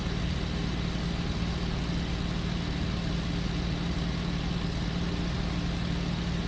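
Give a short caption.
P-51 Mustang's liquid-cooled V-12 piston engine running steadily in level flight, heard loud from inside the cockpit, with no change in pitch or level.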